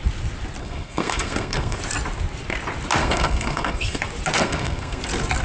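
Plastic electrical conduit being handled and fitted together by hand: irregular scrapes and clicks of the pipe against the bend fittings.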